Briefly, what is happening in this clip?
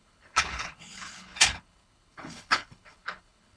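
Ceramic plates and bowls clinking and clattering as they are lifted off a cabinet shelf.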